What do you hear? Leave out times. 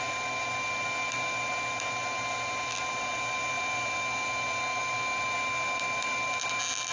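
Hot glue gun being worked over a circuit board: scattered faint clicks.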